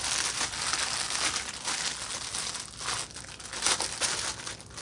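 Clear plastic packaging crinkling and rustling as it is handled, with sharper crackles about four seconds in and again near the end.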